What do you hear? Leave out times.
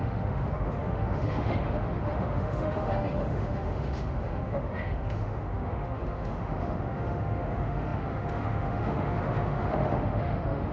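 Steady low rumble of city road traffic, unbroken throughout, with indistinct voices faintly in the background.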